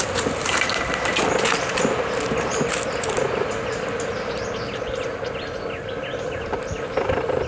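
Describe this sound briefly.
Steady open-water ambience: a constant insect-like drone with many faint ticks.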